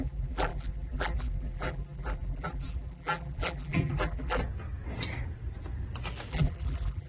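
Fine-nib fountain pen scratching faintly across a paper pad as it draws a row of short strokes, about three a second. Two soft thumps, about four and six seconds in.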